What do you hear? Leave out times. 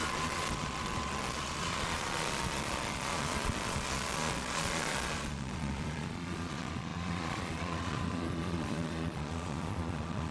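2002 Sea-Doo Islandia deck boat under way at speed: its Mercury 240 hp V6 engine and jet drive running hard, mixed with water rush and wind on the microphone.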